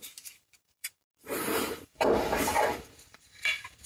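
Plastic rubbing and scraping as the twist-lock mounting base of a Heiman HS1SA-E smoke sensor is turned and taken off the body, loudest about two seconds in, with a short click near the end.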